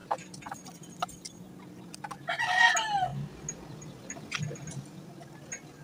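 A rooster crows once, about two and a half seconds in, in a single call of about a second that falls in pitch at the end. Faint scattered clicks can be heard around it.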